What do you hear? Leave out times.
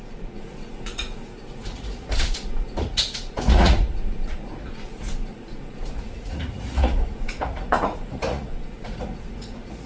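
Wooden rolling pin rolling out kesra dough on a countertop: irregular rolling rumbles, knocks and taps.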